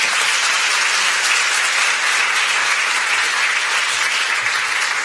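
Large seated audience applauding, a steady dense wash of clapping that begins to die away near the end.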